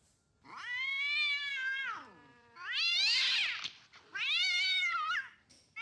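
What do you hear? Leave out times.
Cat meowing loudly.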